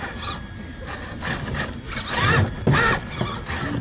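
Axial SCX6 Honcho 1/6-scale RC crawler's electric drive motor and gearbox whining in short bursts as it crawls over rock, the pitch rising and falling with the throttle. A single sharp knock comes about three seconds in.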